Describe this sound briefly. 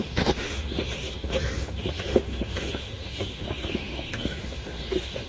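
Golden retriever licking peanut butter out of a plastic jar: faint, irregular wet licks and tongue smacks inside the jar.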